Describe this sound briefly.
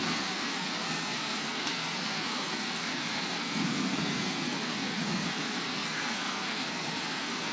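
Heavy rain falling steadily in a thunderstorm, a dense even hiss.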